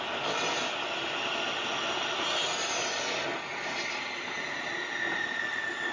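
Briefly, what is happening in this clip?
Maktec cut-off saw cutting green bamboo tubes into short lengths, over and over. The motor whine starts up with a jump several times and slowly sags between cuts.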